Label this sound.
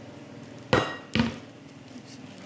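kitchenware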